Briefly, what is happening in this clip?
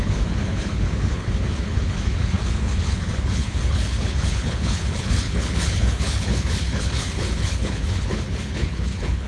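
Freight train's hopper cars rolling past, steel wheels on rail making a steady heavy low rumble.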